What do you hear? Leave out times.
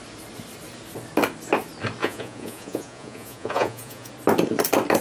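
Scattered clicks and knocks of metal bar clamps being slid onto and tightened against glued pine boards on a wooden workbench.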